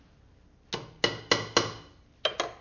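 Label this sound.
metal tapping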